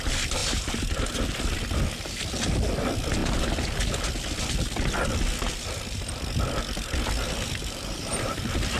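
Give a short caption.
Mountain bike descending a rough, rooty dirt trail: tyres rumbling over the ground, with frequent sharp knocks and clatters from the bike as it hits roots and rocks.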